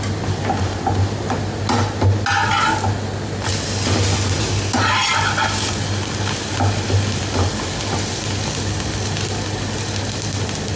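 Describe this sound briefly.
Bread frying in butter, sizzling in a nonstick frying pan.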